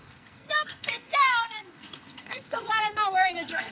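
High-pitched voices making wordless squeals and calls in two stretches, about a second apart, with pitch sliding up and down.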